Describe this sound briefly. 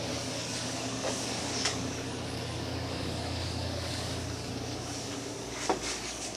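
Steady low hum of the yacht's onboard machinery.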